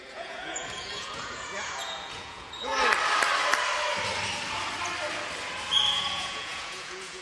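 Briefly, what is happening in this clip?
Handball match play in a large sports hall.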